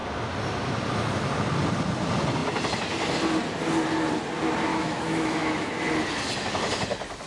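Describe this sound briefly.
JR 485-series electric limited express passing.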